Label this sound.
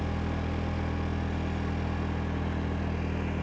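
engine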